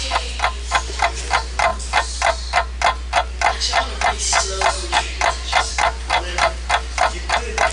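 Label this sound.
clock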